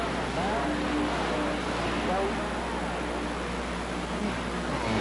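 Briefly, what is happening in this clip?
10-meter radio receiver's speaker hissing with band static, faint voices of distant stations drifting in and out under the noise. A few short steady whistling tones come and go.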